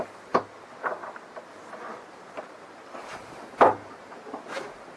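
Small clicks from a stainless flush lift-ring latch on a cockpit locker lid. About four seconds in comes one sharp knock as the lid is worked open, followed by a couple of fainter clicks.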